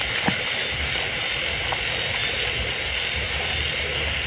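Steady night chorus of insects and frogs, an even high-pitched drone with a faint click about half a second in.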